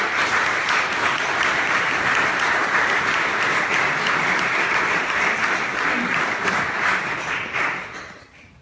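A congregation applauding, dying away near the end.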